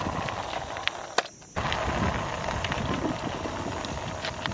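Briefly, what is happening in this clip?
Wooden scale model car's wooden wheels rolling over rough asphalt, a steady gritty rolling noise with a few sharp clicks.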